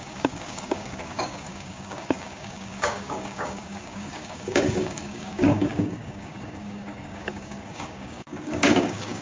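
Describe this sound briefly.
Jianbing batter topped with egg sizzling steadily on an electric pancake pan as the egg cooks through, with scattered clicks and a few louder knocks from handling the pan.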